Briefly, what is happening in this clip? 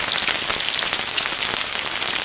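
Bacon sizzling in hot fat: a steady hiss with frequent sharp, irregular crackles and pops.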